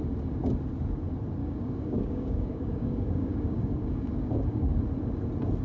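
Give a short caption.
Infiniti Q50 driving, heard from inside the cabin.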